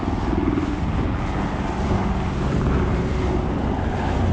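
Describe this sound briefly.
Small fishing boat under way over choppy water: a steady low motor hum under heavy wind buffeting on the microphone and water rushing and slapping at the hull.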